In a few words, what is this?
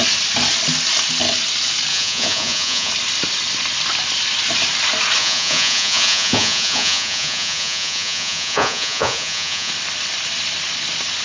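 frying pork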